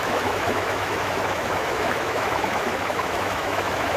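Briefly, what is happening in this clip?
Small trout stream rushing steadily over rocks as it spills out of a concrete culvert, a constant splashing riffle.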